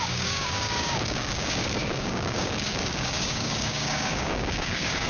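Several six-cylinder demolition derby cars' engines running loud and revving as the cars drive and push against one another.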